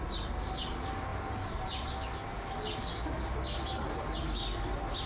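Sparrows chirping: short, high chirps repeating in little clusters several times a second, over a low steady rumble.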